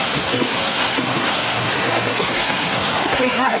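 Many canoe paddles splashing and churning the water as a pack of open canoes is paddled hard, a steady rushing wash of water. Faint shouts from other people are heard over it.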